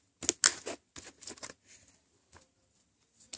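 Foam-bead slime being handled and pressed by hand in a plastic bowl, giving short irregular crackles and clicks in clusters, mostly in the first two seconds and again once near the end.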